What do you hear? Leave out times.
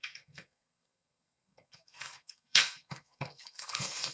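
A cardboard box of hockey trading card packs being handled and opened, and its wrapped packs taken out and set down: irregular scrapes, taps and rustles.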